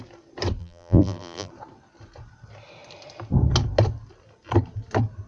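Soft slime being pressed, slapped and kneaded by hand on a tabletop: a run of irregular clicks and knocks, with a heavier thump about three and a half seconds in.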